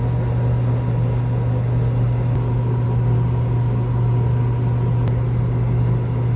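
A loud, steady low hum with a faint higher steady tone over it, unchanging, the kind of mains hum a running appliance gives off.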